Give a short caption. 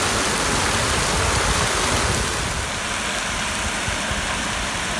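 Water from a fountain's rows of fine jets falling and splashing into its basin, a steady rushing patter like rain.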